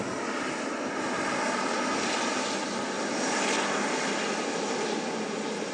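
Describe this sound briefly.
Jet engine noise from a Boeing 777F freighter's GE90 engines as the aircraft rolls slowly past.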